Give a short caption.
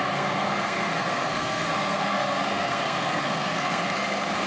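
Krone BiG X 530 self-propelled forage harvester running under load while chopping maize: a steady engine note with a high-pitched whine from the chopping and blowing gear.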